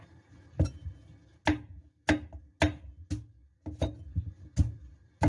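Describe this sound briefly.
Meat cleaver chopping through orange vegetable pieces onto a wooden chopping board.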